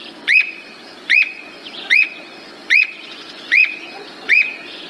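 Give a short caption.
Squirrel cuckoo calling.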